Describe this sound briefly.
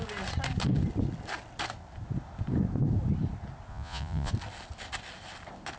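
A draft horse's hooves thudding and knocking irregularly on a horse trailer's floor and ramp as he steps into and out of the trailer.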